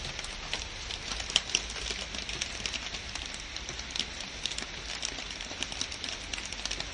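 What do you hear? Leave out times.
Steady rain falling on garden leaves and grass: a constant hiss with many separate drops ticking and pattering.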